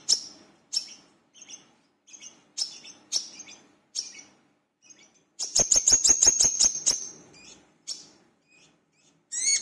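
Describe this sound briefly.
Brown-throated sunbird (kolibri kelapa) singing: rapid strings of sharp, high chirps and ticks in bouts, broken by short pauses.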